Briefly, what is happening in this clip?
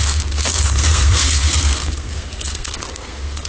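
A hand rummaging through small dark palm fruits and their dry stems in a coiled basket.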